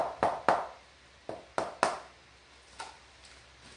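Hammer tapping a luxury vinyl plank into place to close the seam tight. There are sharp knocks: three quick, loud ones in the first second, three more about one and a half seconds in, and a faint one near the end.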